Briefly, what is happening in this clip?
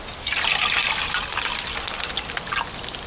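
Liquid poured from a metal bottle in a few short spells, between sharp clicks and clinks as the bottle and its cap are handled.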